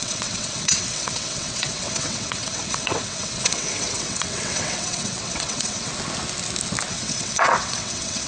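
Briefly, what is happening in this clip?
Wood campfire crackling and popping under barbecue-sauced pork shoulders on a grill grate, with a steady sizzle from the sauce and fat.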